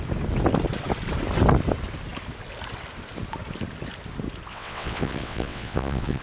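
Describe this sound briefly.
Wind buffeting the microphone in irregular loud gusts, over a steady wash of sea water.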